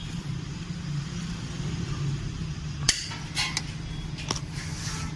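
A steady low hum, then, from about three seconds in, several sharp metallic clicks and knocks from hands and tools working on the engine's exposed timing chain and cam sprockets.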